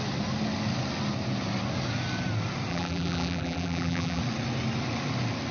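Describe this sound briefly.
Engines of several demolition-derby pickup trucks running together in a loud, steady low drone as the trucks drive around the arena.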